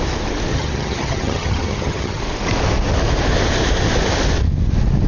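Ocean surf washing and breaking against a lava-rock shoreline, with strong wind buffeting the microphone as a low rumble. The surf's hiss drops away abruptly near the end while the wind rumble grows.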